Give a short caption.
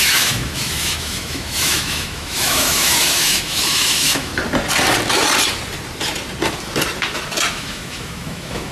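Clear plastic bag crinkling and rustling as a large boxed doll and its moulded packing insert are handled and pulled out of a cardboard box, with cardboard scraping and knocking. It starts with a few quiet handling noises.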